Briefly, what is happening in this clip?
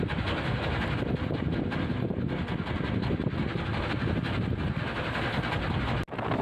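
A boat's engine running steadily, mixed with wind and sea noise.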